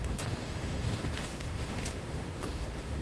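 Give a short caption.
Scattered sharp clicks and snaps over a faint steady background.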